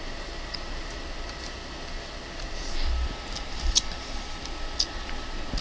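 Light computer mouse clicks, scattered and uneven, a handful of soft ones and two sharper ones about four and five seconds in, as points of a lasso selection are placed.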